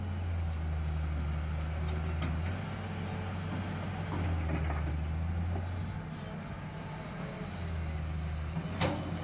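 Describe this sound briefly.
Cat 325BL excavator's diesel engine working steadily, swelling in level in several surges as the hydraulics take load to dig and swing. A few sharp knocks stand out.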